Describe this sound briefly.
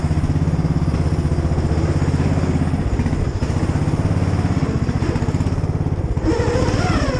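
Engine of an engine-swapped Poulan riding lawn mower running steadily as it warms up after a choked cold start.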